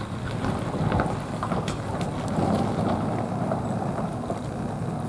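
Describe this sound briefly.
Wind rumbling on the microphone over a steady low hum, with a few small clicks scattered through.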